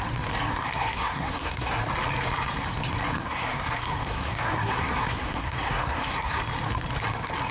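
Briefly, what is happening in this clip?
Dishwasher running, heard from inside the tub: a steady rush of water spraying and splashing.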